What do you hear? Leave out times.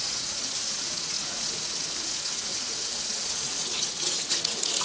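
Kitchen faucet running steadily into a stainless steel sink, the stream splashing over hands and a piece of duck being rinsed.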